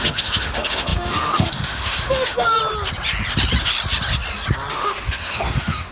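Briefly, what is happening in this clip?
A flock of black-headed gulls and Canada geese calling over one another, many short harsh calls and honks overlapping without a pause.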